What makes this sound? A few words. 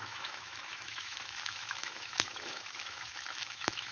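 frying pan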